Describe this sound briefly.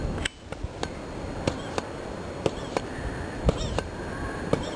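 Pogo stick bouncing on a gravel road.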